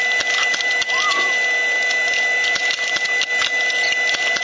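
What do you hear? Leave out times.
Sped-up workshop sound of oak battens being fixed to a plywood cabinet side: a dense run of quick clicks and knocks.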